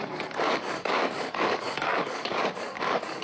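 Hand-operated vegetable chopper chopping onion pieces: its blades spin with each stroke, giving a rapid series of rasping whirrs, about two a second.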